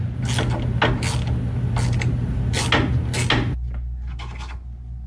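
Short, sharp clicks from hand tools at the truck's front spindle, in irregular strokes about every half second, as the grimy ABS wheel-speed sensor is worked loose. A low steady hum runs underneath.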